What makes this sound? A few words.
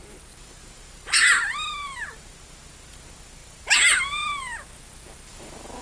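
puppy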